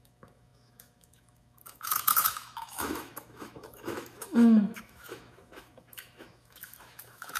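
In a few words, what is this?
chewing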